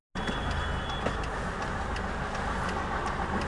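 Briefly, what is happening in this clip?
Cabin sound of a Hyundai Verna diesel car running: steady engine and road noise with a low steady hum.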